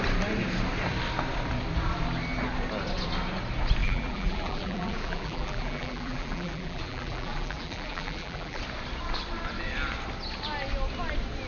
Come out from the restaurant, Tourists, In the Square, Sightseeing area of agricultural products, The weather is very hot
Zoom H2n MS +XY
Taitung County, Chihshang Township